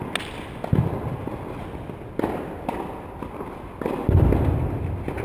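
Tennis ball struck by racquets and bouncing during a doubles point: a series of sharp pops about one to two seconds apart, the loudest and deepest one about three and a half seconds in.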